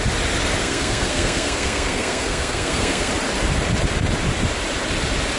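Small lake waves washing in on a rocky shore, a steady rush of surf. Wind buffets the microphone in low gusts, strongest about three and a half to four and a half seconds in.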